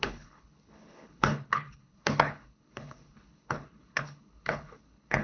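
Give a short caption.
Plastic spoon stirring and scooping thick slime in a glass dish.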